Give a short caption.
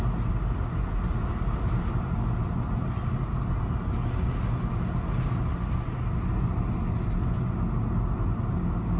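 Car cabin noise while driving on a narrow back road: a steady low rumble of tyres on the pavement and the engine.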